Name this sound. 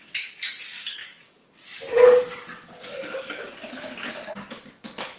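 water pouring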